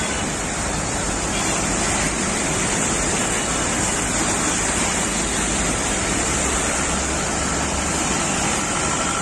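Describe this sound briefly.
Road traffic driving through a flooded street: tyres pushing through standing water with a steady rushing splash, mixed with the engine noise of the passing vehicles.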